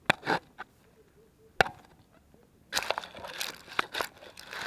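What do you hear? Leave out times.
Handling noise on a small action camera: irregular knocks.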